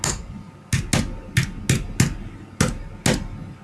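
Keyboard keys tapped one at a time, about nine presses at an uneven pace, as a phone number is typed in. The presses stop about half a second before the end.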